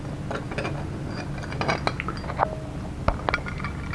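Small steel parts being handled: bolts, washers and bicycle sprockets clinking and knocking. Scattered light clicks, one sharp clink with a brief ring about two and a half seconds in, and a few quick knocks near the end.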